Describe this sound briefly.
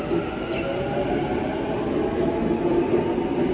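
Sydney Trains double-deck electric train departing.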